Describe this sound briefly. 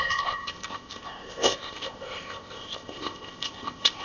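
Close-miked eating of ramen and fried pork: biting and chewing with crunchy bites and many small clicks of chopsticks on the dishes.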